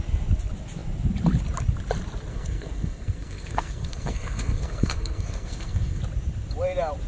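Steady low wind rumble on the microphone, with faint scattered splashes and ticks as a hooked carp thrashes at the lake surface.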